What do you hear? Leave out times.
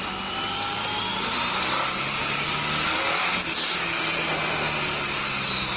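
Honda ST1300 Pan European's V4 engine pulling away and accelerating.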